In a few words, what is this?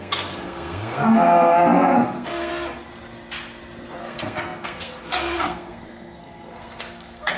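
cow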